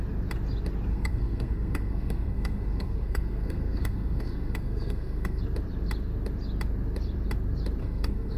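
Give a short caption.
Car driving, heard from inside the cabin: a steady low rumble of engine and road noise.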